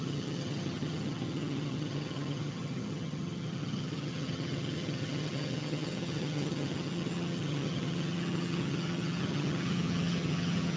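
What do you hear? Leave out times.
1990 Wheel Horse 520-H garden tractor engine running steadily under way, still on choke.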